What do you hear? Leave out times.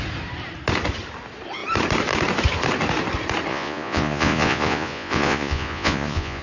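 Japanese aerial firework shells launching and bursting close by.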